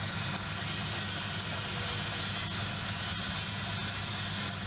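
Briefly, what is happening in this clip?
Motorized peanut sheller running steadily: a loud, even low hum with a faint high whine over a wash of mechanical noise.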